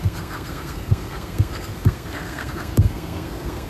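Kindle Scribe stylus writing on the e-ink screen: a faint scratching of the pen tip across the screen, broken by five light taps of the tip, the loudest about three seconds in.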